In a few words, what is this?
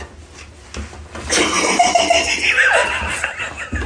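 laughter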